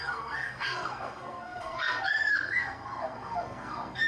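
A puppy whining and yipping: a run of short, high-pitched cries, many falling in pitch, loudest a little past the middle.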